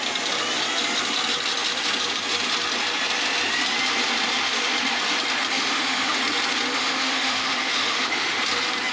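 Electric drum drain auger running steadily, its spinning cable fed into a kitchen sink drain line to clear a grease clog, with a faint whine that slowly rises in pitch.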